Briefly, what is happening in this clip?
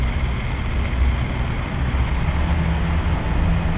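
Steady low rumble of nearby city road traffic.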